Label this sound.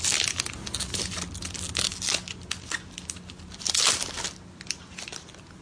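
foil wrapper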